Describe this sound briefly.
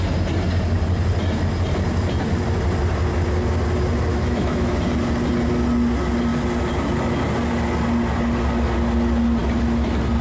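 Union Pacific diesel locomotive's air horn sounded for the grade crossing: a short blast.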